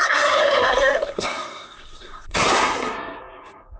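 Turkey gobbling for about a second, then a single gunshot about two and a half seconds in that dies away over a second or so.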